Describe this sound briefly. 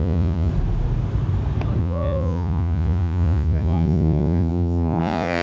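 Cars pulling out one after another and accelerating past, engines revving up and dropping back.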